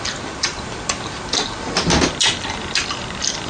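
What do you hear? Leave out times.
Chewing watermelon: a run of irregular small clicks and smacks from the mouth.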